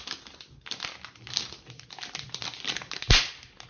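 Thin clear plastic bag crinkling and rustling as a TV remote is worked out of it by hand, with a sharp knock about three seconds in.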